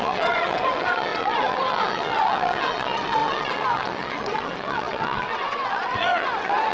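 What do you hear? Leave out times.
A crowd of spectators at a track meet: many overlapping voices talking and calling out at once.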